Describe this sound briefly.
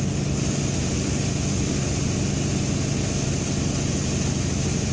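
Antonov An-2's nine-cylinder radial engine and propeller running steadily in flight, a constant loud low drone with no change in pitch.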